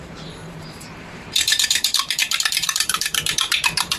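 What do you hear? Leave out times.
Egg being beaten with a metal utensil in a small glass bowl.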